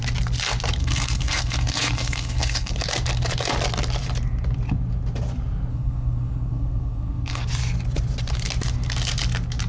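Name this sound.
card pack wrapper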